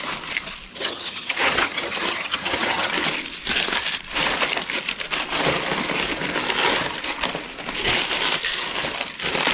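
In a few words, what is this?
dry leaves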